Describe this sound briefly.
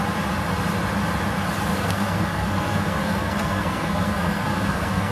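Steady hum and hiss of a pot of corn boiling on a gas stove burner while vegetables are added.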